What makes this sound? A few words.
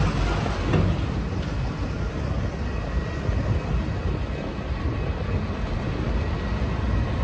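truck engine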